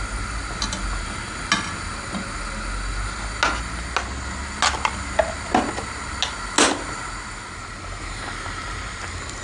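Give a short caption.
Butter melting in a nonstick frying pan with a faint sizzle, a knife tapping the pan a few times.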